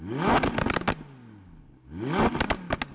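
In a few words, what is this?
car engine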